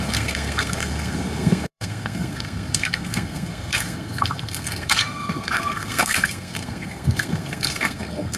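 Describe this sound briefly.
Water sloshing, splashing and dripping in an aluminium basin as hands wash a peeled green papaya and water spinach, with many short splashes and drips.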